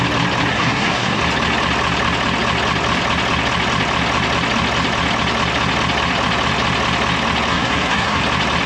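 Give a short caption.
Deutz V8 diesel of a MAN KAT truck idling steadily, heard close-up in the open engine bay while it is checked by ear for a knocking cylinder.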